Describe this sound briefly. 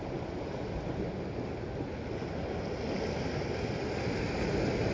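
Sea surf washing against a rocky shore, its level swelling and easing slowly, with wind blowing on the microphone.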